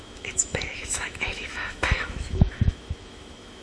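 A woman whispering softly to herself, unvoiced breathy bursts without a clear voice pitch. A few short low thumps come about two to three seconds in.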